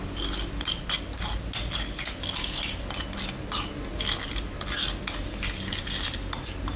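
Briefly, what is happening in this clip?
Metal spoon scraping and clinking against a ceramic plate, stirring a gritty paste of ground coffee, granulated sugar and lemon juice.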